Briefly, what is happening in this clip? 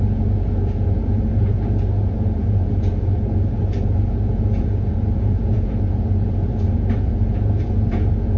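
Hoover HLXC8TRGR 8 kg condenser tumble dryer running with a steady low motor hum as the drum turns the load. Now and then there is a faint tick.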